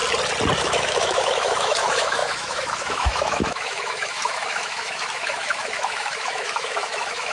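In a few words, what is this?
stream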